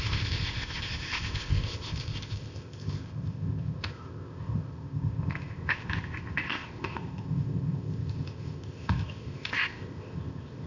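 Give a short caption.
Clear slime being worked by hand.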